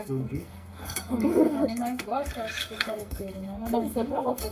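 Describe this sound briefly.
A metal fork clinks and scrapes on a glass plate as someone eats.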